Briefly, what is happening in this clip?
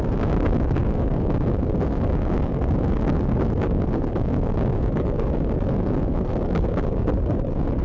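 Heavy, steady wind buffeting the microphone held out of the window of a train at speed, over the low rumble of the carriages running along the track.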